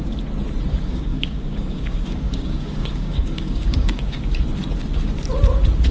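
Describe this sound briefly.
Tiny kitten suckling milk from a feeding syringe.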